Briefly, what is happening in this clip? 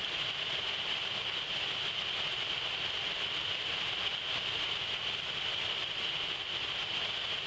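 Waterfall cascading over rocks: a loud, steady rush of falling whitewater, even throughout.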